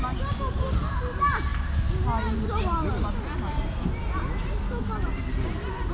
Luisenstädischer Kirchpark, Berlin - playground ambience
Luisenstädischer Kirchpark, Berlin, playground ambience on a autum Sunday afternoon
(Sony PCM D50, DPA4060)